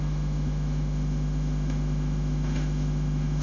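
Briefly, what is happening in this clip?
Small knife blade scratching across spray-painted poster board in a few short scrapes.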